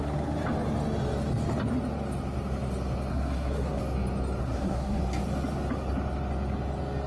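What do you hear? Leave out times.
Doosan wheeled excavator's diesel engine running steadily under hydraulic load while it digs and loads soil. Several sharp knocks are scattered through it, from the bucket and boom working.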